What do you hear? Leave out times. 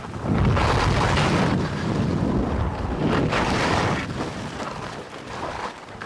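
Rushing wind buffeting the microphone of a skier's body-worn camera during a fast descent, with skis scraping and hissing over the snow.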